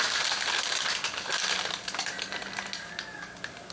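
Thin plastic shopping bag crinkling as it is gripped and handled: crackling bursts at the start and again about one and a half seconds in, then sparser crackles.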